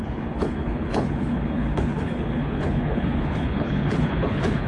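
A steady low rumble, with a few short scrapes and clicks of a plastic spreader working polyester putty onto a car's quarter panel.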